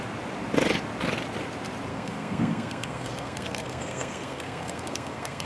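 Gray squirrel moving over the stones and feeding on nuts at close range: a brief rustle about a second in, then a run of faint small clicks as it gnaws.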